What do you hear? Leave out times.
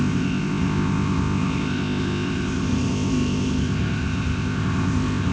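A small petrol lawn-equipment engine running steadily at one constant speed, its pitch unchanging throughout.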